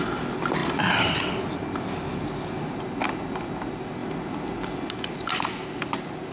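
Small clicks and rustling of hands working a network cable's wires into an RJ45 keystone jack, with a few sharp ticks, several of them near the end.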